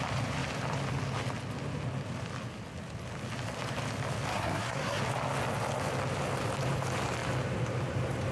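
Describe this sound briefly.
2005 Ford F250 4x4 pickup running as it drives up and pulls in close.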